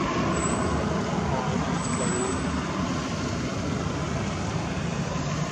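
Steady outdoor background noise: a low, even rumble with a hiss over it and no distinct events.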